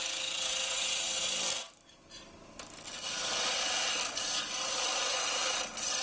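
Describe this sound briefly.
A turning tool cutting a spinning laburnum blank on a wood lathe, giving a loud steady hiss of shavings coming off the wood.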